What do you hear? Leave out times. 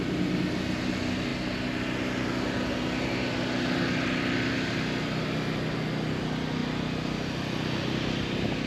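An engine running steadily.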